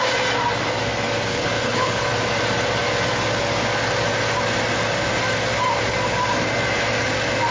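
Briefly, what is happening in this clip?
EMD GT36HCW diesel locomotive running at speed, heard from inside its cab: a steady, loud engine drone with track noise, holding an even level throughout.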